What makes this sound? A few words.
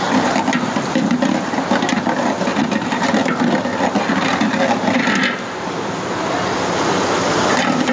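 sizzling food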